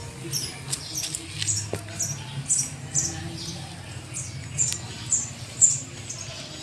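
Short, high-pitched chirps repeating about twice a second from a small animal, over a low steady hum.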